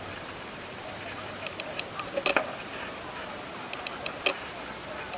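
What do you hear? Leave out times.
Fireworks cracking and popping at a distance.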